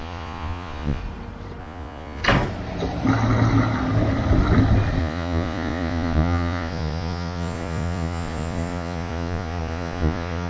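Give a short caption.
Diesel pump nozzle being handled.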